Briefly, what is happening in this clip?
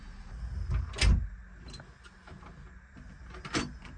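Handling sounds in a bus's private seat compartment.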